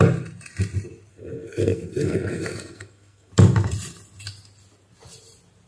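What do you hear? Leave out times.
Hand tools handled and set down on a hard workbench.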